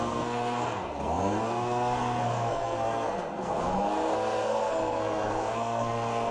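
Lawn mower's small petrol engine running steadily, twice briefly bogging down in pitch and recovering, as under a sudden load such as thick grass.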